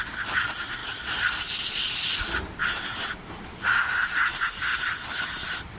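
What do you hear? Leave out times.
Aerosol cleaner sprayed onto a scooter's front brake caliper to wash it.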